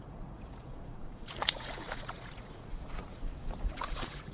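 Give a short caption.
Water splashing and sloshing beside a kayak as a small hooked redfish is fought on rod and reel.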